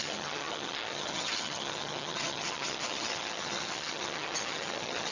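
Automatic PET bottle filling and capping machinery running: a steady, dense mechanical clatter and hiss with many small clicks.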